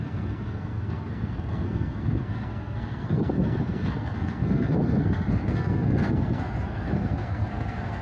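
Intermodal freight train's spine cars, loaded with highway trailers, rolling past on steel wheels. It makes a steady rumble and rattle that swells at intervals as the cars go by.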